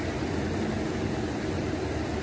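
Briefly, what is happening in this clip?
Shallow river water running steadily over a low concrete weir: an even rushing noise with no distinct splashes.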